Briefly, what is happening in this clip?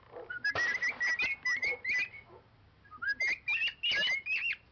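Cockatiels chirping.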